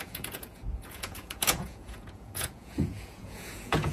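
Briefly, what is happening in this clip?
Irregular sharp clicks and knocks of a uPVC door's lock being worked by hand.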